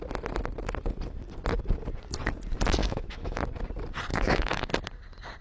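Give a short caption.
Tasmanian devil biting and gnawing at a handheld microphone's mesh grille, right on the mic: a rapid, irregular run of loud clicks and crackles.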